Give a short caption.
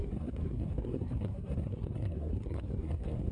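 Steady wind rush and road noise from a touring motorcycle cruising at road speed, with wind buffeting the microphone.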